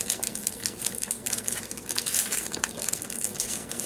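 Trading card pack wrapper crinkling as it is handled, a dense run of irregular crackles.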